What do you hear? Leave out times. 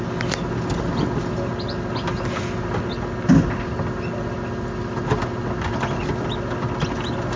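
Newly hatched chicks peeping inside an incubator, short high calls scattered throughout, over the steady hum of the incubator's fan.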